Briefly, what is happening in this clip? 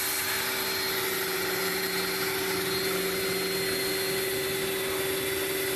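A machine running steadily, a constant motor hum with one strong unchanging tone.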